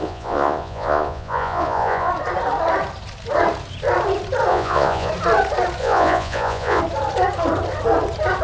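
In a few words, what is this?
sheep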